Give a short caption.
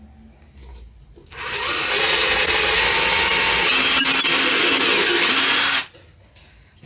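Cordless drill driving wood screws into the birdhouse's wooden front panel.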